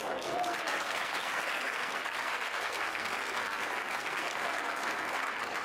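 Audience applauding, a dense, steady clapping.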